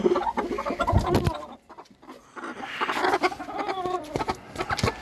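Chickens clucking in two stretches with a short pause between them, and a few knocks.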